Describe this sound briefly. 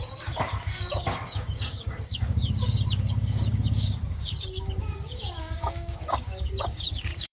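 Chicks peeping, many quick high cheeps that fall in pitch, with a hen clucking lower among them.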